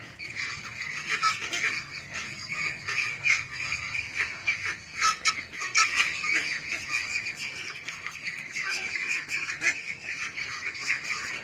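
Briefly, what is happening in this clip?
A flock of 29-day-old hybrid ducklings calling without pause, with many overlapping high, short calls.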